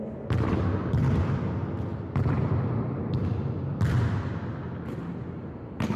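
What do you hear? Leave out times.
A football being kicked and hitting hard surfaces in a large, echoing covered court: over a dozen sharp thuds at irregular intervals, each ringing out in a long reverberant tail.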